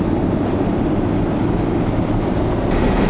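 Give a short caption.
Van engine and tyre noise heard from inside the cab while driving on snow-covered roads: a steady low drone that shifts abruptly a few times.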